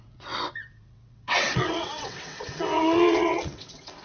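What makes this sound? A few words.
bathtub water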